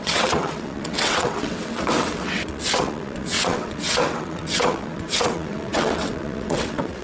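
Knife slicing thick rounds off a Korean radish on a cutting board: about a dozen crisp cuts in an even rhythm, a little under two a second. A short ringing clink comes near the end.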